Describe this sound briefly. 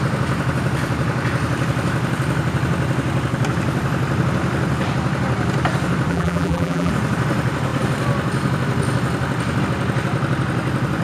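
Engines of a hydraulic static pile driver rig and its mounted crane running steadily with an even low drone, with a few faint clicks and clanks now and then.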